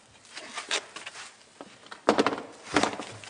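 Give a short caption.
Hearth stones being set in a ring around a fire pit, knocking and scraping against one another.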